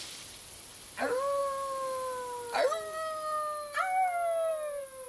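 Wolf-like howling: three long overlapping howls, each starting with a quick rise in pitch and then sliding slowly down.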